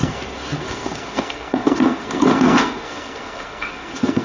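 Plastic seals being peeled off the sides of a cardboard product box by hand: two short rustling rips in the middle, with small clicks and taps at the start and near the end.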